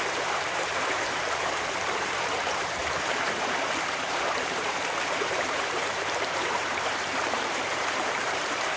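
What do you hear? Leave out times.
Small trout stream rushing and splashing over rocks where it spills out from under a concrete culvert: a steady, even water sound.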